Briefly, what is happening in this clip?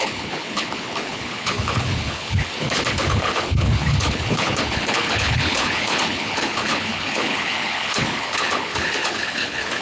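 Heavy rain.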